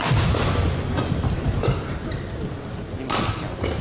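Badminton rackets striking the shuttlecock during a doubles rally: a series of sharp hits, one every second or so, with the loudest right at the start and just past three seconds.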